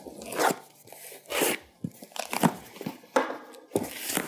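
Utility knife slitting the packing tape on a cardboard box, then the cardboard flaps being pulled open. It comes as a run of short scraping, tearing strokes.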